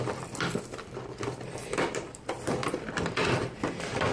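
Plastic wrapping on a boxed set of markers being torn and pulled off by hand: irregular crinkling and crackling with small knocks of the plastic case, loudest a little past three seconds in.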